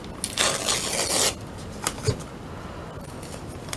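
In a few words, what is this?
paper tape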